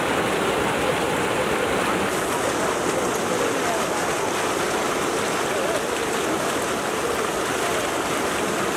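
Manu River floodwater rushing past in a steady, foaming torrent, with faint voices in the background.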